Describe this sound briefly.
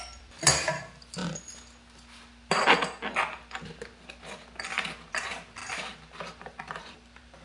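Metal hose fittings and connectors clinking, tapping and rattling as they are handled and coupled onto a robot-arm pedestal stand, in irregular bursts.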